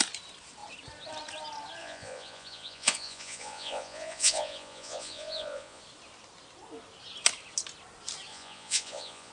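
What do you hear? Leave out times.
Hand pruning shears snipping thin peach branches.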